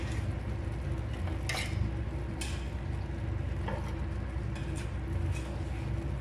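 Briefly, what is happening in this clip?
Scattered clinks of a utensil against a stainless steel pot as roasted chicken pieces are laid on top of half-cooked rice, over a steady low hum.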